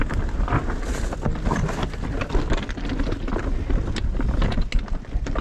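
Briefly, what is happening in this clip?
Bicycle ridden fast down a dirt trail: tyres crunching and the bike rattling over the ground in a dense stream of small knocks, with wind buffeting the microphone.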